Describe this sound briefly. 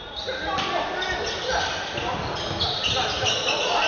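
Basketball game in an echoing gym: indistinct voices and crowd chatter over a basketball bouncing on the hardwood court.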